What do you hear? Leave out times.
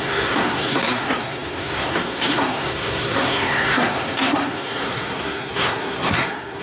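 Long metal spoon stirring puffed paddy rice coated in jaggery syrup in a stainless steel pan, with irregular clinks and scrapes of the spoon against the pan and the rustle of the puffed rice.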